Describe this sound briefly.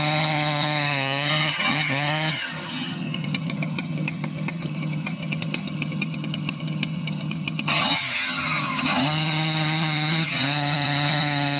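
Stihl MS 881 chainsaw running at high revs as it cuts into the base of a mahogany trunk.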